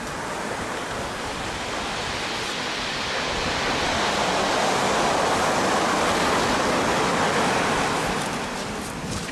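Surf breaking and washing up a beach. A wave's rush swells about a third of the way in, holds, and falls away near the end.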